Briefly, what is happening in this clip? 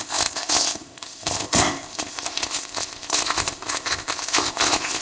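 Foil wrapper of a baseball card pack being torn open and crinkled by hand.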